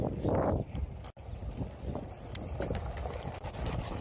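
Wind and road noise on a phone microphone carried on a moving bicycle over asphalt, rough and uneven, with a louder breathy rush about half a second in. The sound cuts out for an instant just after a second in.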